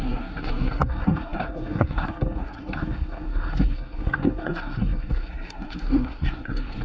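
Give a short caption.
Seawater splashing and washing over the nose of a stand-up paddleboard as it meets choppy waves, with heavy wind rumble on the camera microphone.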